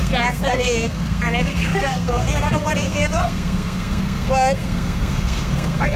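Steady low rumble of a bus's engine and road noise heard inside the passenger cabin, with voices talking over it.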